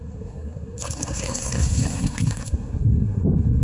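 Water poured off the edge of a plastic gold pan splashes into a bucket of muddy water for a couple of seconds, starting about a second in, as excess water is drained from the concentrate. Low rumbling thumps follow near the end, louder than the pour.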